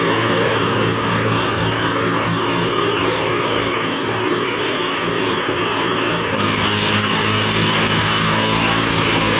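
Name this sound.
tractor engine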